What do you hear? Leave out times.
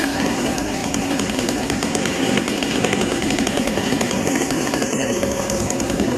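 Husqvarna 455 Rancher two-stroke chainsaw running at a steady lower speed.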